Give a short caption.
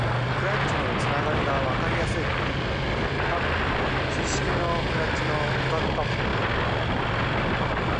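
Ducati Panigale V2's 955 cc L-twin engine running steadily at modest revs in town riding, the new engine being run in, buried under heavy wind noise on the microphone.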